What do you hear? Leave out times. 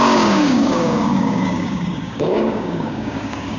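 Sports cars driving past one after another at close range.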